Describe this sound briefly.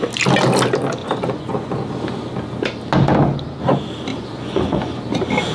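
Water poured from a toy blender's clear plastic jar into a small plastic cup.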